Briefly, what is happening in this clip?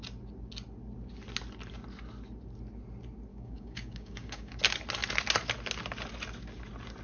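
Small clear plastic parts bag crinkling and rustling as it is handled and opened.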